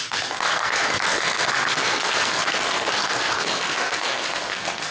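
A congregation applauding. The clapping starts suddenly, is fullest in the first couple of seconds, then slowly dies away.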